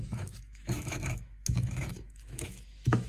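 Pestle grinding boiled green chillies and tomato against a stone mortar (cobek) while making sambal: about five rasping, rubbing strokes, a little over one a second.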